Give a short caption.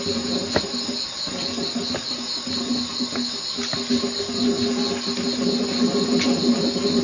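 Forest insects trilling continuously.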